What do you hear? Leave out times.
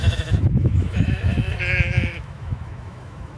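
Black-faced sheep bleating.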